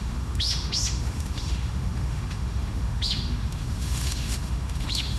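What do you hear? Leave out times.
Small birds chirping with many short, high calls scattered throughout, a few of them sweeping sharply downward, over a steady low background rumble.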